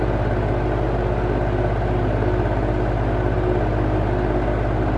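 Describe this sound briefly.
Arge Twister 60 cm oscillating wall fan running at top speed: a steady motor hum with the rush of air from the blades.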